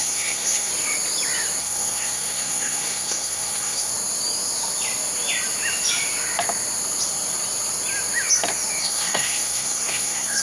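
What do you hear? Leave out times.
Steady, high-pitched insect drone, like crickets or cicadas, with birds chirping now and then over it.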